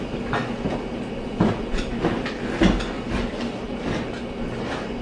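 Irregular light clicks and knocks of a small hard plastic object handled on a kitchen countertop, the sharpest few around the middle.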